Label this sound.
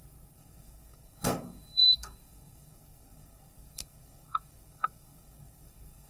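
spatula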